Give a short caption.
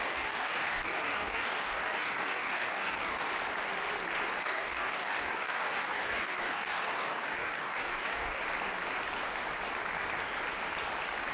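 Audience applauding, starting suddenly and holding steady.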